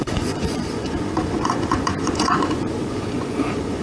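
A pet rat's claws scratching and clicking on a wooden tray: a scatter of faint, short clicks in the middle, with one sharper click near the end.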